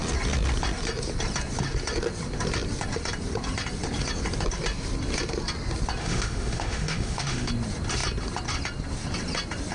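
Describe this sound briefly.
A liquid-fuel lantern being handled and its tank hand pump worked: a dense, irregular run of small clicks and scrapes.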